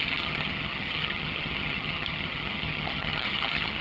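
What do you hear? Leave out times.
A few light clicks and knocks of small carburetor parts being handled, wiped with a rag and set down on a plastic drain pan.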